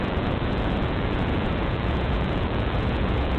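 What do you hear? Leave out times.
Loud steady hiss of static from an analog FPV video link's audio, with a low hum that swells and fades.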